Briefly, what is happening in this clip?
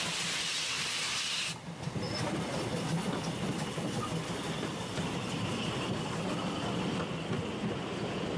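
Narrow-gauge steam tank locomotive working, with rhythmic chuffing and clatter as it moves.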